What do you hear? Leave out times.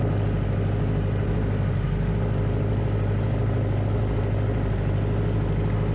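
1956 Case 300 tractor engine running loud and steady at one constant speed, with no revving or changes.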